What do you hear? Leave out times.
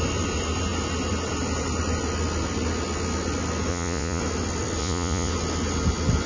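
Hydraulic pump of a 1/14 scale RC dump truck running as the tipper bed is raised and lowered.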